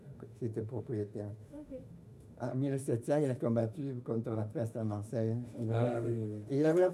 Speech > Conversation / Crowd
old man talking with us